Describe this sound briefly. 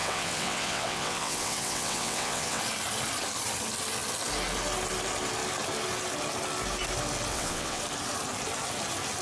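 Chicken pieces and lemongrass sizzling in their own juices in a stockpot, a steady frying hiss, with a wooden spoon stirring them now and then.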